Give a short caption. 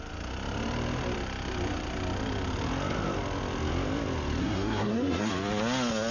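Enduro motorcycle engine revving up and down over and over under throttle.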